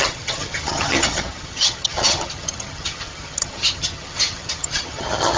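A small dog moving about on a wooden floor: scattered quiet clicks of its claws, with light rustling.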